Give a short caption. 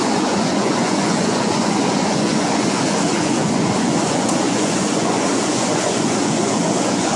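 Steady rushing of floodwater pouring over a river weir, the River Avon running high and brown in flood.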